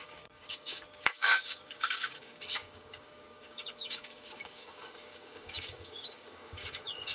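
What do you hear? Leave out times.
Grout float scraping and clicking across porcelain floor tile as grout is worked into the joints.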